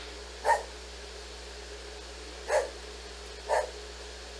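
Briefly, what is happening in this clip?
A dog barking.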